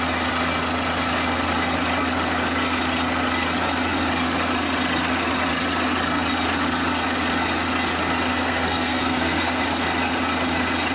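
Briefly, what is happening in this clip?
Heavy engine of a borewell drilling rig running steadily at a constant loud drone, with no change in speed.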